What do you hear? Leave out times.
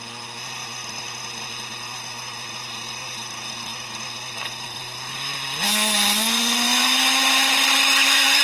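Traxxas Jato nitro RC truck's small two-stroke glow engine, heard close up from on board: it idles steadily.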